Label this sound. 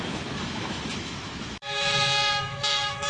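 train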